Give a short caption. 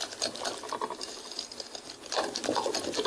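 Wire whisk beating eggs and sugar in a glass bowl by hand: rapid, uneven clicking of the metal tines against the glass.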